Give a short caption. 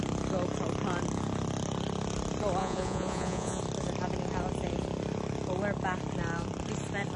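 A small boat's engine runs with a steady low drone while a woman talks over it.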